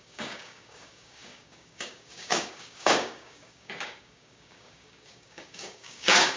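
Metal staples being pried out of a cardboard shipping box with pliers: a series of short, sharp scraping snaps, the loudest about three seconds in and near the end.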